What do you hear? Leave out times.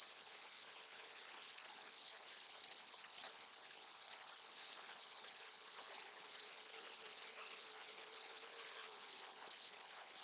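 Chorus of crickets trilling, a steady, high-pitched and unbroken insect drone.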